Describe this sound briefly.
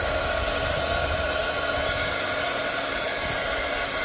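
Handheld craft heat gun running steadily, its fan blowing hot air with a steady whine, aimed at fabric flower petals.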